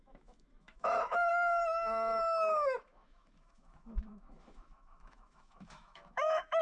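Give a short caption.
Roosters crowing in turn.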